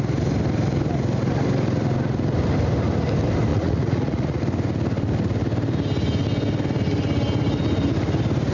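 Honda motor scooter's small engine running steadily while riding at low city speed. A faint high-pitched tone joins about six seconds in.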